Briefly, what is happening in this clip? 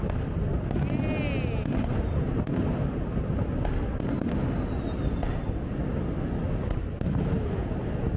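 Fireworks display: aerial shells booming and crackling in quick succession, a continuous barrage.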